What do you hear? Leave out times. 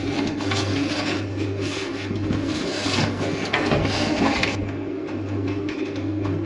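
Soft rubbing and scuffing as a cat and a hand move about on wooden stair treads, in uneven stretches over a low steady hum.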